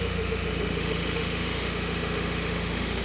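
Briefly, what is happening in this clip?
Van engine idling steadily at close range.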